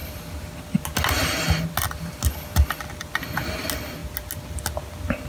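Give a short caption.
Lock picking in a brass Schlage padlock: a pick and tension wrench in the keyway give scattered sharp clicks at irregular intervals, with brief stretches of faint scraping. The clicks come as the pick works the lock's serrated pins.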